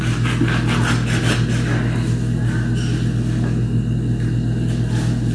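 Knife cutting through raw meat, with faint scattered scrapes and taps against the tray, over a steady low hum.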